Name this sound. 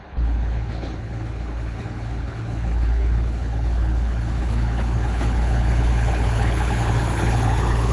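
train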